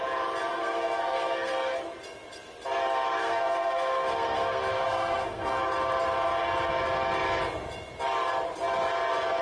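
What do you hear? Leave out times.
Amtrak locomotive 822's multi-chime air horn sounded over and over in a long series of blasts, mostly long with a few short ones and brief breaks between, growing louder as the train approaches.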